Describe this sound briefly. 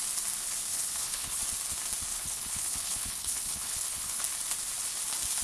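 Beef burger patty sizzling steadily in a non-stick frying pan on low heat, with a fine crackle of spitting fat.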